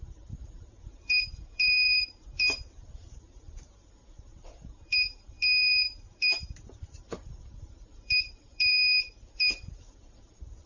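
Portable spot welder beeping as it fires while nickel strip is welded onto 18650 lithium cells. Three times it gives a short, a long and a short beep, and each group ends with a sharp snap of the weld pulse.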